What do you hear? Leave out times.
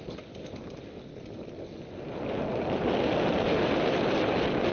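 Mountain bike riding along a dirt trail: tyre rolling noise, wind on the microphone and a few clicks and rattles from bumps.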